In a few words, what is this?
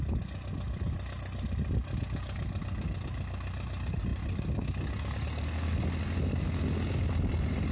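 aircraft engine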